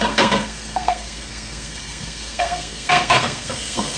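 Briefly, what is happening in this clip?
A spoon scraping and tapping inside a small stainless steel bowl as a seasoning mix is emptied into a frying pan: many short metallic clinks that ring briefly.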